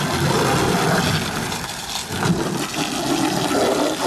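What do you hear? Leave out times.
Garden hose spray from a hand-held nozzle splashing on a Chevrolet Camaro's wheel and body panels, a steady gushing spatter that shifts as the jet moves over different surfaces.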